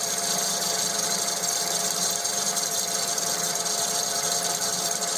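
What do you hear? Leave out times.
TOS SN63B lathe under power feed, a square carbide insert turning steel with a cut of about 2 mm at 0.22 mm per revolution, curling off chips hot enough to turn blue. A steady mix of whining tones and cutting hiss.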